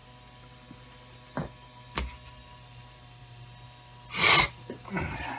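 Cooling fan of a Marshall MG100HDFX solid-state amp running with a steady hum; the fan is noisy, and the owner wonders whether oiling it would quieten it. Two light clicks come between about one and a half and two seconds in, and a person's short sharp breath about four and a half seconds in, followed by a brief low murmur.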